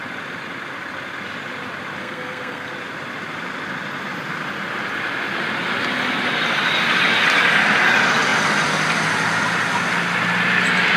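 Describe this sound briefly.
Road traffic moving off across a level crossing.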